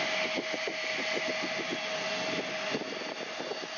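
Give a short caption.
Avro RJ100's four Lycoming LF507 turbofan engines running at low taxi power as the airliner rolls past.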